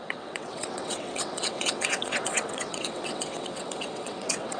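Small precision screwdriver unscrewing tiny M2.5 screws from a plate: a faint, irregular run of light clicks and ticks.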